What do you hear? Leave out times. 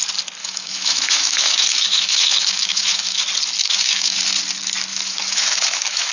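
Dry leaf litter and pine needles crackling and rustling as large black beetles scuffle and fight through it, with a faint steady hum underneath.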